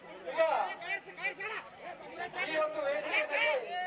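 Men's voices talking over one another in a large hall, with no other distinct sound standing out.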